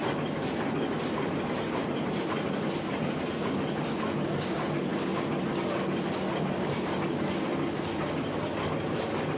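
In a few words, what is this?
printing press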